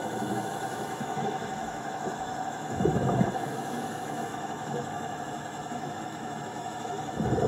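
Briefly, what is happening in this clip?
Atlantis tourist submarine's electric thrusters heard underwater.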